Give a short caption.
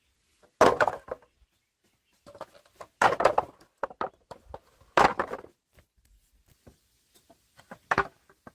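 A blade chopping on wood.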